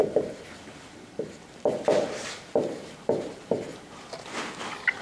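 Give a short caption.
Marker writing on a whiteboard: quick short strokes in three runs, with brief pauses between them.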